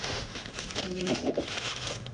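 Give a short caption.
Thin plastic bag and foil party balloons crinkling and rustling in irregular bursts as they are handled and rummaged through.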